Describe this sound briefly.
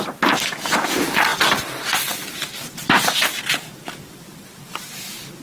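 Paper pages of a sketchbook being turned and handled.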